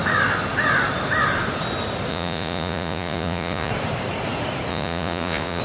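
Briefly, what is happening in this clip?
Wild birds calling over a faint outdoor hiss.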